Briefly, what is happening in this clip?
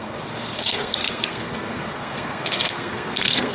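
Deba knife blade scraping along a yellowfin tuna's backbone and rib bones in several short strokes.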